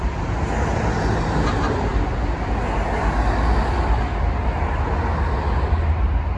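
Steady outdoor rumble and hiss, like distant road traffic, with no clear tone or alarm standing out.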